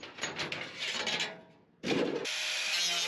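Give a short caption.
Angle grinder with a cut-off wheel cutting corrugated sheet-metal roofing, its motor pitch wavering under load.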